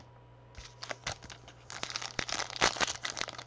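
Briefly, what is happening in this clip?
Football card pack wrappers being torn open and crinkled in two long stretches, with scattered light clicks and taps in between as the cards are handled. A steady low hum runs underneath.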